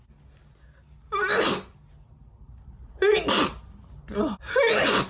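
A woman sneezing: a run of about five short, loud sneezes and gasping catches of breath, starting about a second in and coming closer together toward the end.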